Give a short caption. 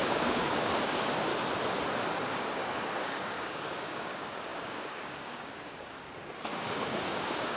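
Ocean waves washing onto the beach.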